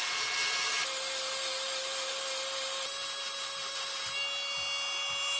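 High-speed rotary tool with an abrasive grinding stone grinding down a metal part of an Underwood No. 3 typewriter's platen assembly, throwing sparks: a steady high whine with a gritty hiss, its pitch shifting a few times, cutting off abruptly at the end.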